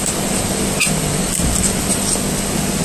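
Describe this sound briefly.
A steel crochet hook working stitches in acrylic yarn, giving a few faint, irregular clicks and ticks over a low steady hum.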